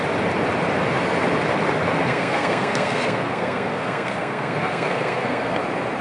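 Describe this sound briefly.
Sea waves washing in a steady rush, swelling a little now and then.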